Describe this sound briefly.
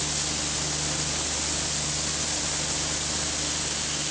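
Steam venting with a steady loud hiss from the cylinder drain cocks of Victorian Railways R class steam locomotive R711, with a steady low hum underneath.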